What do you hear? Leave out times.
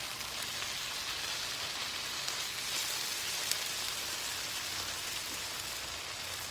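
Chicken pieces and onion sizzling steadily in a nonstick frying pan, freshly coated in oyster sauce, as a silicone spatula stirs them.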